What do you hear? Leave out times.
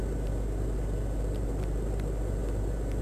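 Steady low hum with hiss, typical of a surveillance camera's audio in a shop.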